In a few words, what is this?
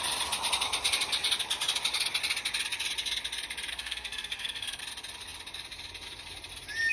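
model steam locomotive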